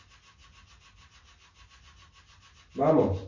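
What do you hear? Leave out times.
Spirit box radio scanner sweeping through frequencies.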